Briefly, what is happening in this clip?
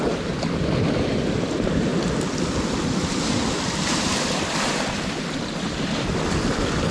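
Small waves washing onto a harbour beach, with wind rumbling on the microphone.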